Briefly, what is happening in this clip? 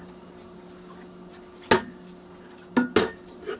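Dishes and cutlery clinking and clattering in scattered knocks as they are handled on a kitchen counter, over a steady low hum.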